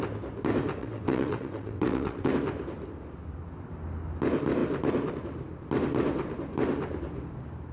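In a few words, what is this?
fireworks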